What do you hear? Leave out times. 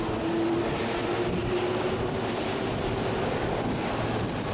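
Jōban Line local electric commuter train pulling away.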